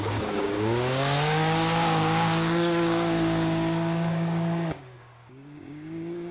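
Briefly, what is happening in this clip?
Rally cars and side-by-side buggies passing one after another on a gravel stage, engines revving hard, their pitch climbing through the gears and dropping on lifts and shifts. Each pass is cut off abruptly and replaced by the next.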